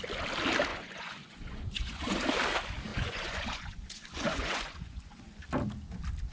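Water swishing and sloshing around a small fishing boat in repeated swells about every two seconds, with a light knock near the end.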